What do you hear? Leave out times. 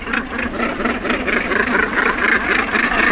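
Northern gannets calling at a colony.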